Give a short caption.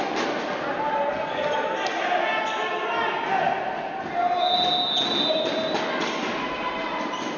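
Indoor volleyball rally: repeated sharp smacks of the ball on hands and the floor.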